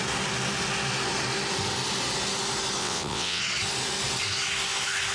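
20V lithium cordless drill running a scrub brush against a truck's floor and seat bracket: a steady motor whine under the rushing sound of the bristles scrubbing.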